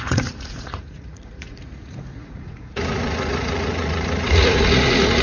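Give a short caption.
Car tyre rolling over and crushing things one after another.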